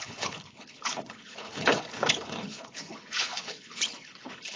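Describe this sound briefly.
Water lapping and sloshing against the hull and outriggers of a drifting outrigger boat, with irregular small splashes and knocks and no engine running.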